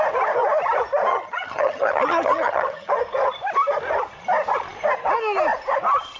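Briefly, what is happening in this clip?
Hunting dogs barking and yelping over and over, their calls overlapping, with some whimpering.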